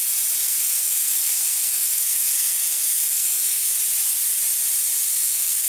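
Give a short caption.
Portable CNC plasma cutter cutting steel plate.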